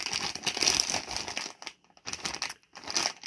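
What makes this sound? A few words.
plastic bag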